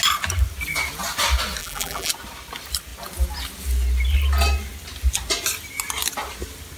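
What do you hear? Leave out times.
Metal spoon and fork clinking and scraping against a ceramic plate while scooping rice, with several sharp clinks.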